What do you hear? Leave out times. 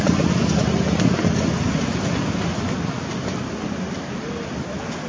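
Sea surf washing against the shore and a concrete breakwater: a steady, low-level rush of water that slowly fades.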